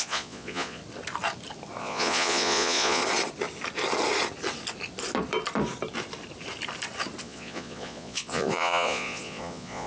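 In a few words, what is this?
eating noodles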